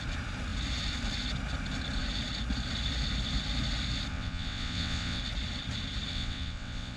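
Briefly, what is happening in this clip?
Motorcycle riding at road speed, its engine running steadily under wind rushing over the microphone.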